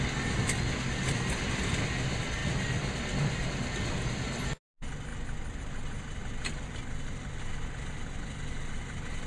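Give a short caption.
Engine of a horse-drawn hay baler running steadily, a low hum under a rattling mechanical noise.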